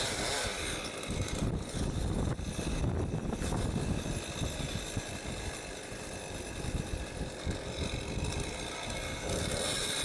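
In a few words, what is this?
chainsaw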